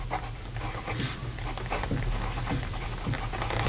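Medium steel nib of a Schon DSGN Pocket Six fountain pen writing on lined paper: soft, irregular scratches of the pen strokes forming a word, over a faint low hum.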